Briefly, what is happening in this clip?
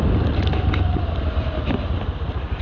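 Honda Dio scooter's single-cylinder engine running on the move, with wind rumbling on the microphone.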